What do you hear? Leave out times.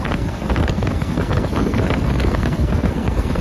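Express passenger train running at high speed, heard from on board: a steady rumble of wheels on the rails with irregular sharp clatters, and rushing wind buffeting the microphone.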